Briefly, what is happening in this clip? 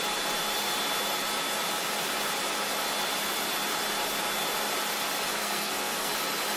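Steady car-assembly-line factory noise: an even hiss with a low hum and a few faint high whines from machinery and ventilation.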